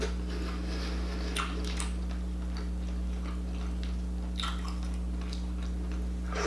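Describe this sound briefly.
Close-up mukbang eating sounds: chewing seafood while hands crack and pull apart a shellfish shell to get the meat out, with small wet clicks and crackles and a few louder cracks.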